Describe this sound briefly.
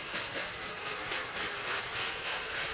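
Small rail trolley running along the track in the distance: a steady, even noise with faint rapid clicks.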